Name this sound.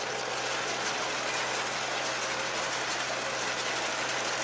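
tractor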